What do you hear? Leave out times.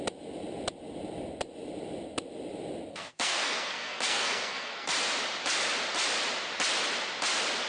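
Repeated rifle fire from an AK-style rifle, bullets striking an armored SUV's bullet-resistant windshield.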